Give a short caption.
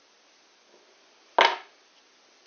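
Thick copper rings and a rare earth magnet knocking and being set down on a wooden tabletop: about a dozen sharp clacks at irregular times.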